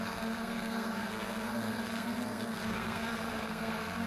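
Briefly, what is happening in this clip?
FreeX Skyview quadcopter's motors and propellers whining steadily in flight, close to the camera on the craft. The pitch wavers up and down a little as the throttle changes.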